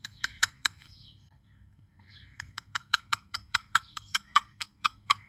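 Indian ringneck parrot clicking: a short run of sharp clicks, a pause, then a faster steady run of about five clicks a second.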